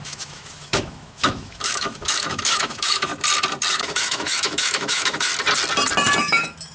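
Hand ratchet wrench clicking rapidly as a loose caliper bracket bolt is spun out, with a brief metallic ring near the end.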